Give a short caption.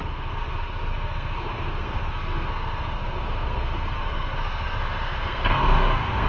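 Motorcycle engine idling steadily while stopped in traffic.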